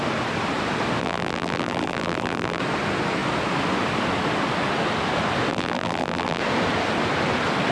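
Small waterfall rushing steadily, water spilling over a beaver dam.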